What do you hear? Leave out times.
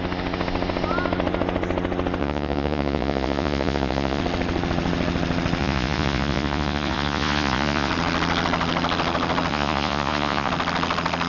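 Light helicopter flying in toward the landing spot and settling into a low hover close by, its steady rotor and engine beat continuous.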